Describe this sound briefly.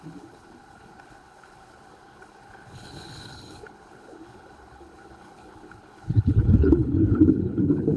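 Scuba diver breathing through a regulator underwater, heard through the camera housing.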